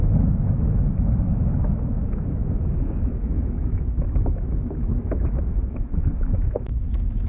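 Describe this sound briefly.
Wind rumbling on the microphone, with choppy water splashing against the plastic kayak hull and a few light knocks.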